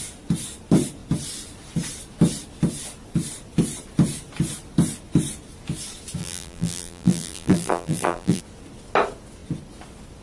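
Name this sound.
rolling pin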